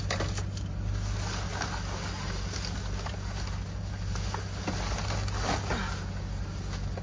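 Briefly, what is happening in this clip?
Rummaging through discarded goods in a dumpster: scattered knocks, clicks and rustling of packaged items being handled and moved, over a steady low hum.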